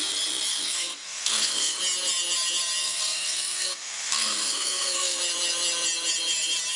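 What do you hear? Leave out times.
Handheld angle grinder with an abrasive disc grinding rusty blade steel. The motor's whine sags under load and rises again.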